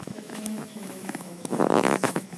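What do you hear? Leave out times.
Scattered small clicks and rustling.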